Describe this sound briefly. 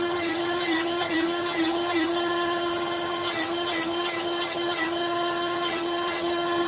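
A handheld high-speed rotary tool with a small disc, running with a steady high whine as it grinds away the reflective backing at the centre of a glass mirror. The pitch wavers repeatedly as the disc is worked against the glass.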